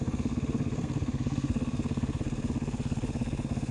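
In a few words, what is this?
dirt bike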